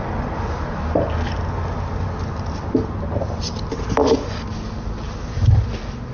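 Steady low background noise with a few short, soft knocks and rustles of handling, the loudest a pair about four seconds in.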